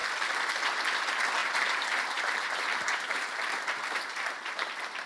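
Audience applauding, steady and then fading a little near the end.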